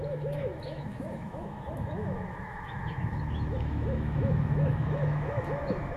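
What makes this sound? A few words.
animal calls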